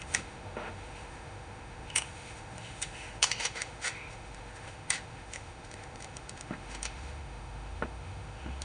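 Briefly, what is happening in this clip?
Scattered small clicks and metallic clinks as a pushbutton switch is fitted into a plastic doorbell button case and its mounting nut is tightened by hand.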